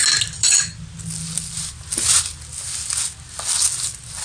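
A metal spoon clinks sharply twice within the first second. Then hands squish and knead a moist mixture of minced chicken and chana dal in a steel bowl, giving soft, irregular wet rustles.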